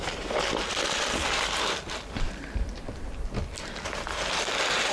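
Handling noise from a sneaker being turned in the hands: faint irregular rustling and scratching of fingers over its suede and mesh upper, with a few light ticks and a somewhat louder scrape near the end.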